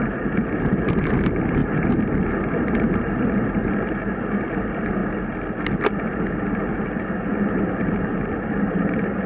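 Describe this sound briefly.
Steady wind and road noise on a bicycle-mounted camera while riding, with a few sharp clicks.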